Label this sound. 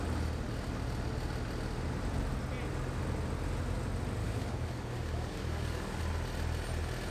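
car engine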